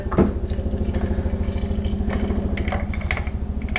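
A steady low machine hum with a rapid, even pulse, like a household appliance motor running, under the quieter sound of milk being poured from a plastic gallon jug into a glass jar.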